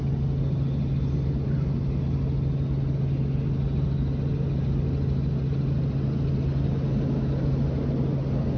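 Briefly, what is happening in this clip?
Robinson R44 Raven II helicopter heard from inside the cabin in flight: its six-cylinder Lycoming piston engine and rotors give a steady low hum with a rushing noise over it.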